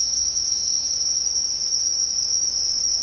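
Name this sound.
cricket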